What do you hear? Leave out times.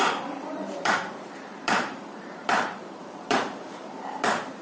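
Meat cleaver chopping through a goat leg on a block.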